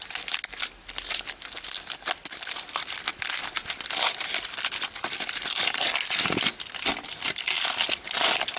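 Thin aluminium foil wrapper crinkling and tearing as it is peeled by hand off a chocolate surprise egg: a continuous run of sharp crackles, busier from about two and a half seconds in.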